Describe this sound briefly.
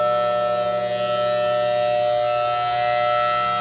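Federal Signal Thunderbolt 1000T rotating outdoor warning siren sounding a steady multi-tone chord at full power, not a single tone.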